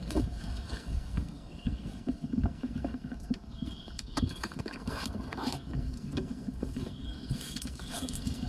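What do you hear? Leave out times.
Close-up handling noise: rustling and scattered clicks and knocks as fishing gear, a plastic case and a phone mount are handled near the microphone, over a steady low rumble.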